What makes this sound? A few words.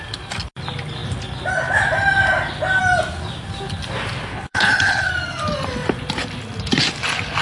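rooster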